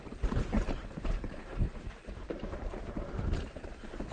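Intense Tazer MX Pro electric mountain bike riding down a rough dirt trail: tyres rolling over roots and rocks, with a quick, irregular clatter of knocks and rattles from the bike over a low rumble.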